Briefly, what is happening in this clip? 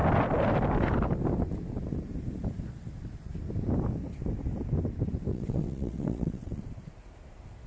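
Wind buffeting the microphone outdoors: loud, low rumbling noise that swells and falls in gusts.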